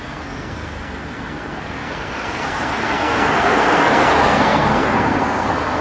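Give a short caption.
Road traffic: vehicles passing one after another, each swelling and fading.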